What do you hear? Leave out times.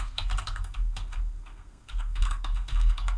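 Typing on a computer keyboard: a run of quick, irregular key clicks as text is entered, over a low steady hum.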